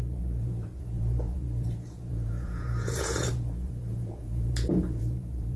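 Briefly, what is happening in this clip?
A slurping sip from a mug.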